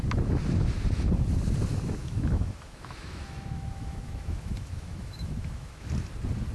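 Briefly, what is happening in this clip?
Wind buffeting the microphone in uneven gusts.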